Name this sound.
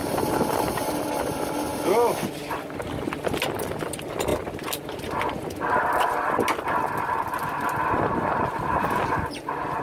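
line hauler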